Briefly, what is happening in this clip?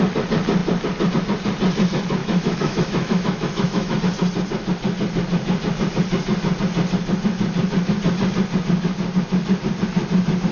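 Two class 01 express steam locomotives double-heading a train up a steep incline, their exhaust beats a fast, continuous chuffing that grows louder as they come close and pass.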